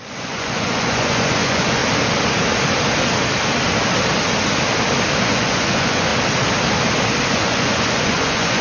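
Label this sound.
river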